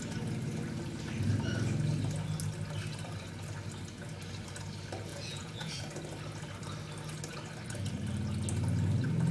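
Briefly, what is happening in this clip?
Water running and trickling steadily with small drips.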